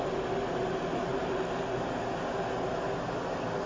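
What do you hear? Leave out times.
Heavyweight passenger cars rolling past on the rails.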